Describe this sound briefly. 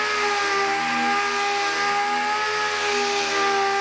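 Pneumatic dual-action (DA) sander running steadily against a plastic bumper cover: an even whine with air hiss.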